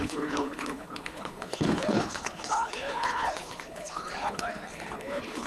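A live band's last note dies away in the first moment, then indistinct voices of people talking, with one louder voice about one and a half seconds in.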